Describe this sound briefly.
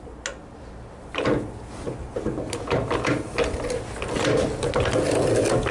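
A hand wrench working the nuts on the kickstarter cover of a Harley-Davidson Big Twin transmission.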